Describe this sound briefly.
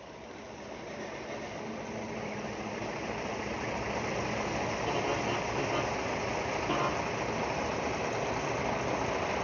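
Road traffic passing close by.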